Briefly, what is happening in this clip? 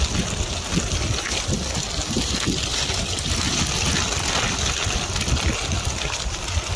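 Steady noise of running, trickling water with a low rumble underneath.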